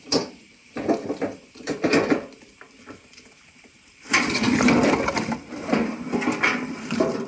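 Metal wheelbarrow loaded with firewood logs rattling and knocking as it is pushed. Then a long run of wooden clatter and thuds as the logs are tipped out onto the ground, with a few last sharp knocks near the end.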